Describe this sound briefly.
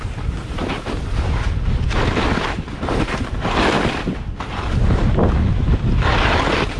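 Wind buffeting a helmet camera's microphone during a ski descent, a steady rumble, with the hiss and scrape of skis sliding over packed snow swelling at several points.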